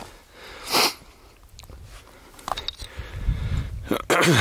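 A man's breath sounds: a short sniff about a second in, then near the end a loud, brief voiced exhale that falls in pitch.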